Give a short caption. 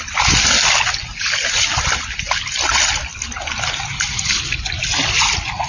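Shallow seawater splashing and trickling around legs wading through it.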